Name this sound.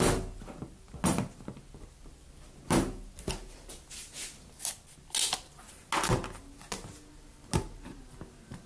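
heat gun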